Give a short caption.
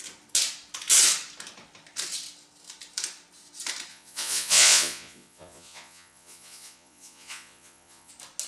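Packing tape being pulled off its roll in a dozen or so short, noisy rips, with pauses between them while the strips are pressed onto the window frame.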